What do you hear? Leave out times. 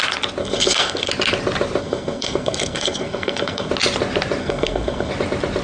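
A kitchen appliance hums steadily under scattered clinks and knocks of dishes and utensils. The hum stops.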